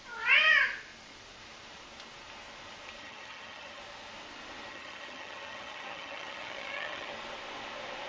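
A male house cat's single meow about half a second in, rising then falling in pitch, a call that sounds like a crow. He is asking for breakfast.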